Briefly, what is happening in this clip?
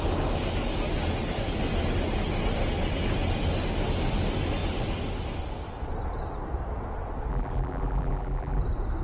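Steam train hauled by the LNER V2 locomotive 'Green Arrow', running with a continuous heavy noise.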